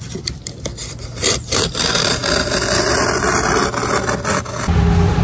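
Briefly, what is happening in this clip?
Utility knife slicing through carpet along a wooden board.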